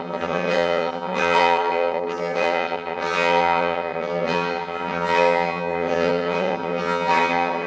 The church bells at the Mother Gods Procession day.
Clervaux, Prozessionsglocken
Die Kirchenglocken am Tag der Muttergottesprozession. Aufgenommen von Pierre Obertin im Mai 2011.
Clervaux, procession de cloches
Les cloches de l’église le jour de la procession de la Vierge. Enregistré par Pierre Obertin en mai 2011.
Project - Klangraum Our - topographic field recordings, sound objects and social ambiences